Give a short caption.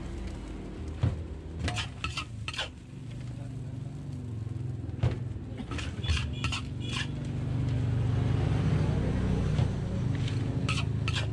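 Fried rice sizzling in a large steel wok, with a metal spatula repeatedly clanking and scraping against the wok in quick clusters as the rice is tossed.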